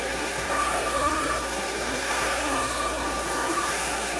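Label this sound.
hair dryer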